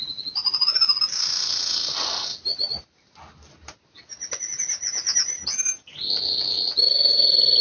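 High, thin whistling tones that waver and jump in pitch, with a hiss about one and a half seconds in, a brief drop to near silence in the middle, then a warbling trill and a held high whistle near the end.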